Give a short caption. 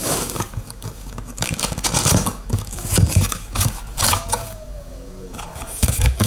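A cardboard box and its packing being handled while a new UPS is unboxed.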